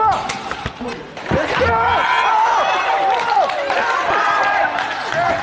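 Several people shouting and shrieking excitedly, with a few sharp thuds among the voices.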